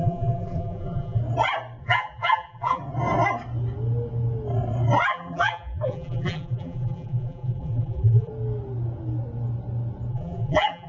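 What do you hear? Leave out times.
Brussels griffon barking repeatedly in bursts of several sharp barks with short pauses between, over a steady low hum.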